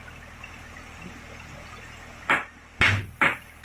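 Hammer driving a nail into a wooden plank: four sharp blows a little under half a second apart, starting about two and a half seconds in.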